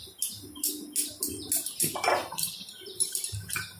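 Small birds chirping rapidly, short high chirps about two to three a second.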